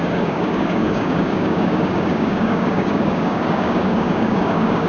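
Jet engines of a departing Boeing 787-9 airliner, a steady rumble.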